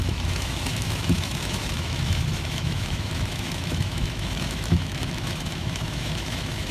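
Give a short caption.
Rain pattering on the windshield and roof of a moving car, heard from inside the cabin over a steady low road and engine rumble.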